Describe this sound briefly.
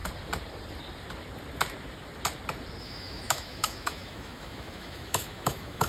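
Pileated woodpecker pecking and chiselling into dead wood.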